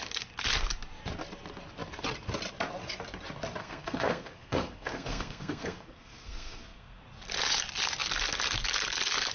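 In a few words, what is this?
foil wrapper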